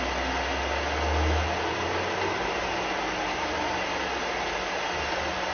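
Small bench-top metal lathe running steadily at about 1000 RPM, its motor and drive humming with a steady hiss while the tool takes a light shaving cut across a wax phonograph cylinder. A low rumble swells briefly between about a half and one and a half seconds in.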